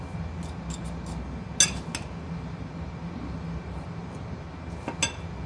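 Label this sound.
cutlery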